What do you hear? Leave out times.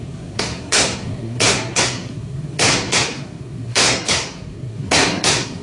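Sharp knocks of a hand-held massage tool struck against the heel as percussion treatment for a heel spur.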